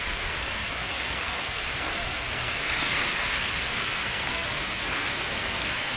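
Steady hiss of monsoon rain falling, with a brief louder rush about three seconds in.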